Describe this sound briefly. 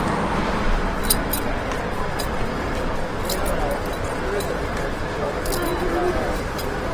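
Busy city street ambience: an indistinct murmur of passers-by talking, footsteps and scattered sharp clicks, over a steady low rumble of traffic.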